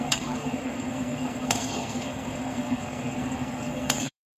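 Tamarind chutney cooking in a kadai, a steady sizzling and bubbling over a low hum, with a few light clinks of a spoon against the pan. It cuts off suddenly near the end.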